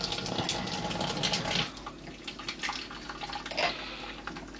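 Hot wort trickling and spattering from a boil kettle's stainless ball-valve tap into a plastic fermenting bucket, strongest for the first two seconds, then quieter. There is one sharp knock about four seconds in.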